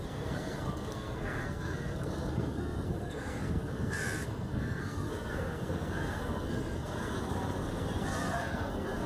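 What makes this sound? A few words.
crow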